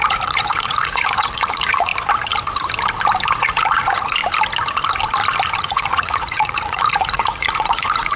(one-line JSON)
{"title": "Differdange, Luxembourg - Waterstream", "date": "2016-03-28 08:55:00", "description": "A small waterstream in an underground mine tunnel.", "latitude": "49.51", "longitude": "5.86", "altitude": "386", "timezone": "Europe/Luxembourg"}